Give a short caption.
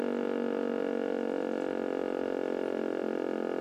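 Rotary electromechanical civil-defence siren winding down.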